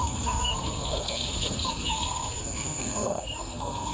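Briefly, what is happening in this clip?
Male lions growling low while feeding at a kill. Birds chirp repeatedly and a steady high insect drone runs behind.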